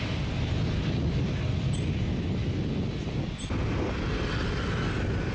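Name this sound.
jet engine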